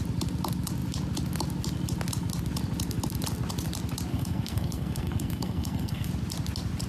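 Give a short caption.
A pestle pounding ingredients in a small stainless-steel cup.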